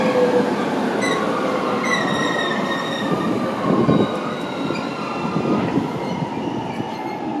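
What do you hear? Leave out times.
JR West limited-express electric train moving slowly along the station platform.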